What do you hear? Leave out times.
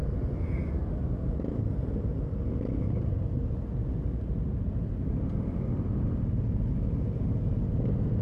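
Motorcycles riding in a group: the engine of the camera's bike runs at cruising speed with a steady low rumble of wind and road.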